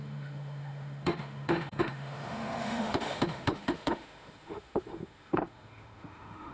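A hammer strikes a chisel, cutting a notch into a hardwood board. About a dozen sharp knocks come in uneven bursts, some quick and light, and they stop after a hard blow a little past halfway.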